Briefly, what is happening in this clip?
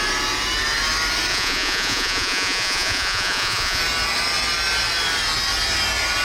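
Corded electric car polisher with a foam pad running against the paint: a steady motor whine whose pitch sags and recovers now and then.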